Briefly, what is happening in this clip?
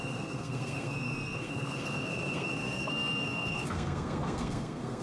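Tram in motion: a steady rumble from the running gear.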